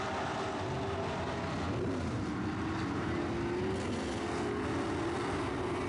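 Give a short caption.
A field of dirt-track racing pickup trucks running flat out around the oval, several engine notes overlapping and rising and falling as trucks accelerate off the turns and pass by.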